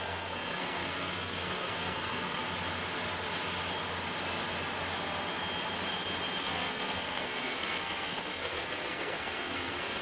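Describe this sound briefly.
A diesel-hauled freight train passing close by: the locomotive's engine runs with a steady low drone, and the cars roll by on steel wheels with a constant clatter and a thin squeal at times.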